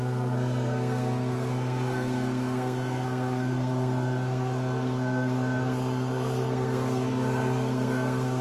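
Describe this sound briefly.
Echo two-stroke backpack leaf blower running at a steady speed, blowing dry leaves across grass.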